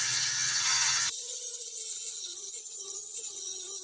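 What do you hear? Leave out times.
A handheld rotary tool with a cut-off wheel spins up and cuts through a threaded metal throttle elbow tube.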